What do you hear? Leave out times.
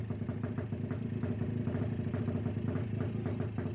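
Ported Suzuki Satria FU single-cylinder four-stroke race engine idling steadily with a fast, even exhaust beat while it is being tuned.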